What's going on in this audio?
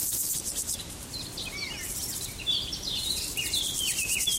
Soundscapes > Nature
Morvan Grillons juin25 2
Quiet summer forest ambiance near Morvan, Bourgogne, France. Close recording of cicadas / crickets and some birds : blackcap, eurasian linnet, chiffchaff. Some light wind and a few bees. 2 x EM272 mics in a kind of AB stereo July 2025
insects, crickets, nature, birds, grillons, field-recording, morvan, orthoptera, summer, forest, cicadas